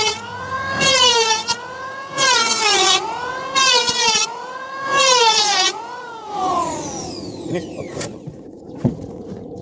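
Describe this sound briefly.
Electric hand planer whining as it shaves a wooden plank.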